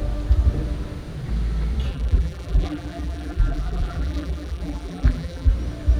金崙林道, Taimali Township - In front of the hot spring hotel
Traffic sound, Bird cry, Karaoke, In front of the hot spring hotel